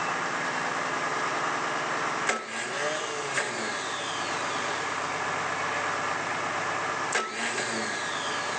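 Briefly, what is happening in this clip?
Volvo TD70 six-cylinder turbo diesel engine running steadily on a stand, with four sharp clicks over its sound.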